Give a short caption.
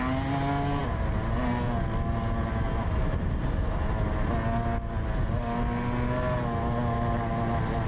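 Yamaha YZ125 two-stroke motocross engine under the rider, revving up and falling back in repeated rising sweeps as the throttle is worked.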